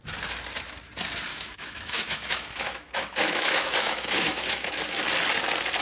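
Parchment paper crinkling and rustling as hands press and fold it into a loaf pan. It starts under half a second in and stops shortly before the end.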